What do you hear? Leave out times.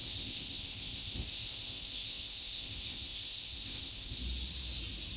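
Steady, dense high-pitched chorus of summer insects, unbroken throughout.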